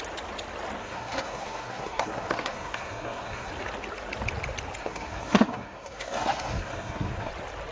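Shallow stream running over stones, with small splashes and clicks as a plastic bucket and a wire-mesh fish trap are handled in the water. One sharp knock a little past halfway is the loudest sound.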